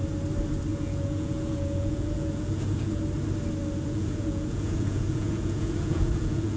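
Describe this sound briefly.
Komatsu hydraulic excavator running under load while digging: a steady diesel drone with a whine that wavers slightly in pitch as the hydraulics work the arm and bucket.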